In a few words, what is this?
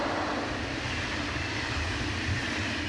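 train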